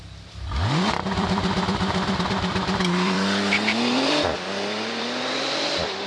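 Bentley Continental GT engine and exhaust: a low rumble, then the revs jump sharply about half a second in. The pitch then climbs steadily as the car accelerates, with two short drops about four and a half and six seconds in as it changes gear.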